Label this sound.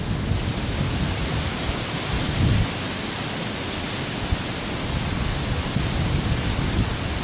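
bow shot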